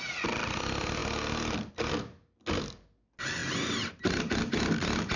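Cordless impact driver driving 2.5-inch screws through the door hinges and jamb into the wall framing: one long run, two short bursts, a second run, then several quick stop-start bursts near the end as a screw is tightened.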